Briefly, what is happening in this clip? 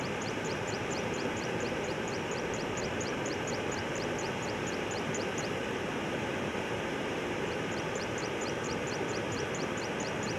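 River water rushing steadily over a concrete causeway and across rocks.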